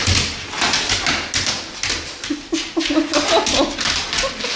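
An excited dog's claws clicking and scrabbling on a hardwood floor as it jumps and wriggles against a person, with a short whine about two and a half seconds in.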